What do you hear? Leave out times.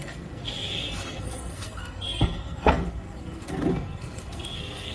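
A few sharp knocks of wood on wood as the wooden hutch boards are handled, over a steady low background rumble.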